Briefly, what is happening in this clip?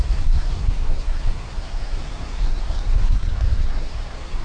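Wind buffeting the microphone in a gusty low rumble, over a steady rustle of wind through leaves.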